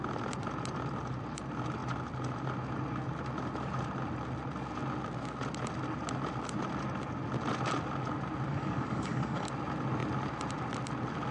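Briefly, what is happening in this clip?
Steady rolling noise of a bicycle ridden along a road, with faint scattered clicks.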